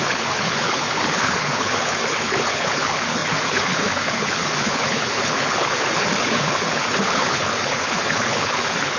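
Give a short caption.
Shallow stream rushing over a low stone ledge and splashing among rocks: a steady, unbroken rush of water.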